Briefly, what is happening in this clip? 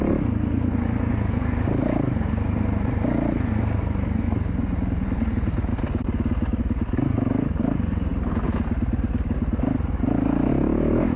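A 2019 Yamaha YZ450FX's 450 cc single-cylinder four-stroke engine running under way on a dirt trail.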